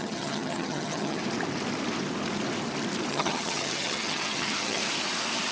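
Water churning and bubbling steadily in the stainless steel tank of a vegetable washing machine as it washes a load of vegetables.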